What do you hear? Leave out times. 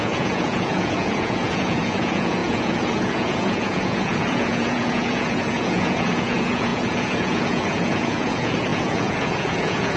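Ship's engine room machinery running, a steady, unbroken mechanical noise with no knocks or pauses.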